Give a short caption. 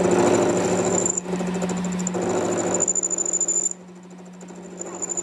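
Metal lathe machining a camshaft: the cutting tool squeals high and thin against the spinning shaft over the steady hum of the lathe.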